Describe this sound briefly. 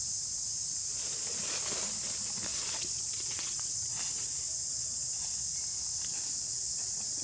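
Steady, high-pitched drone of a forest insect chorus.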